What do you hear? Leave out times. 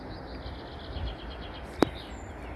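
Outdoor rural ambience: a steady rush of background noise with faint bird chirps.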